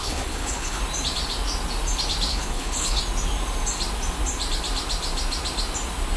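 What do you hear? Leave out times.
Fledgling European goldfinch begging from its parent.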